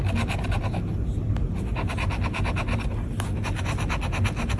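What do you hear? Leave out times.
A metal scratching tool scraping the silver latex off a scratch-off lottery ticket in rapid short strokes.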